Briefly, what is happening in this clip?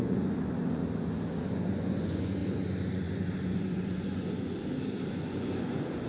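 Jet airliner engines.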